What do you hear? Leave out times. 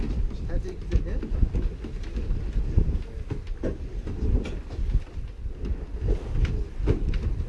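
Fluctuating low rumble of wind buffeting the microphone, with quiet, indistinct voices underneath.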